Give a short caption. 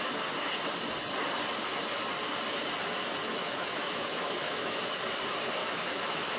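High-velocity dog grooming dryer blowing air through its hose and nozzle into a German Shepherd's coat: a steady rush of air with a faint high whistle in it.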